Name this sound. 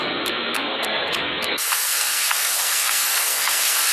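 ticking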